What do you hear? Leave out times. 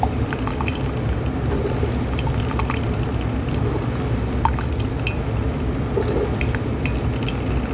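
Black & Decker DCM6 single-cup coffee maker brewing: water streams and drips from the brew basket into a ceramic mug, splashing, over a steady low rumble, with many small drips and ticks throughout.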